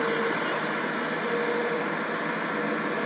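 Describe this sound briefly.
Kobelco SK200 hydraulic excavator working, its diesel engine and hydraulics running with a steady whine, and scattered sharp knocks of the bucket on rock and dirt.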